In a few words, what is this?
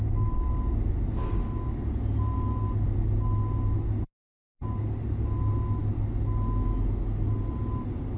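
backup alarm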